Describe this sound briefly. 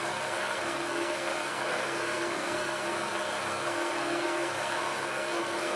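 Benier Diosna SP 160 D two-speed spiral mixer running, its bowl and spiral hook turning, with a steady motor hum and one constant tone.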